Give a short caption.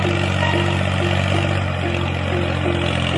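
Steady tractor-engine drone for a toy RC tractor as it pushes sand with its front blade.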